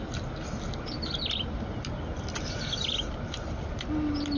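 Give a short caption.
A bird calling over and over.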